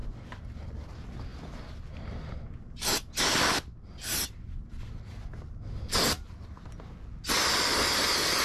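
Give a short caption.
Aerosol brake parts cleaner sprayed into a brake drum: four short blasts.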